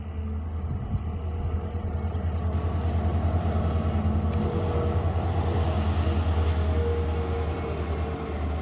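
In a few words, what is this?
passenger train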